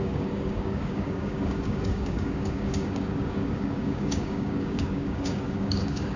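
Kitchen knife cutting into the hard rind of a mangosteen, heard as faint scattered clicks and scrapes over a steady room hum.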